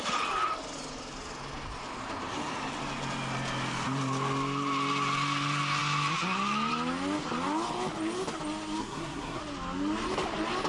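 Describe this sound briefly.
Toyota 2JZ straight-six in a drifting Opel Omega, revving hard, its pitch climbing and dropping again and again, over the squeal of the rear tyres spinning and sliding.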